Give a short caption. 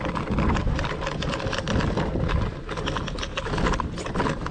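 Scooter rolling along, its steady running noise broken by a dense run of sharp clicks and rattles.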